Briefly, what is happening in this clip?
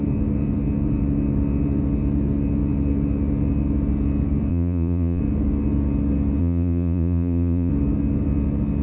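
Cabin noise of an Airbus A320-214 climbing after takeoff: the steady drone of its CFM56-5B turbofan engines and airflow, a low rumble with a couple of steady hums over it.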